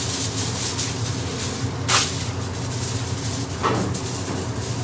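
Aluminium kitchen foil being pulled from its box and crinkled over a pot, with one sharp crackle about two seconds in, over a steady low hum.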